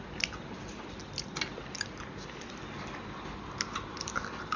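A person chewing crunchy vacuum-fried fruit and vegetable chips: faint, scattered crisp crunches and small clicks, in little clusters with short pauses between.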